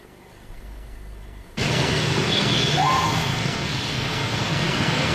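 Steady road-traffic noise at a street intersection starts about one and a half seconds in, after a near-silent gap, with a short rising tone about a second after it starts.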